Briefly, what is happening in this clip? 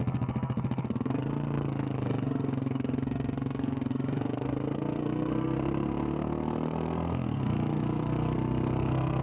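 2021 Husqvarna 701 supermoto's single-cylinder engine, with a Wings exhaust, pulling away out of a slow turn.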